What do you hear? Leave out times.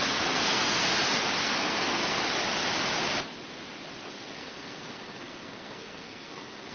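Waterfall: a steady rush of water falling over travertine.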